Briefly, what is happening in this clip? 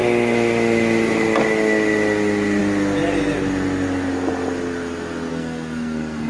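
Wood planer (surface planer with a fence) winding down: its motor and cutterhead hum with several tones that slowly drop in pitch and fade as the machine coasts toward a stop.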